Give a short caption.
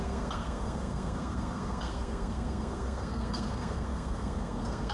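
Diesel engines of Caterpillar 320 hydraulic excavators running steadily.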